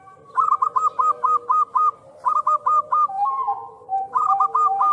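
Zebra dove (perkutut) cooing: three runs of quick staccato notes, about six, then four, then four, with a lower, longer note between the second and third run.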